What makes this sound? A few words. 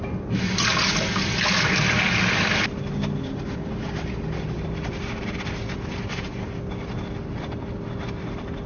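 kitchen tap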